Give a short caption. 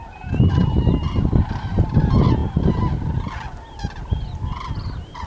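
A flock of common cranes calling in flight overhead: many overlapping rolling, trumpeting calls, repeated throughout.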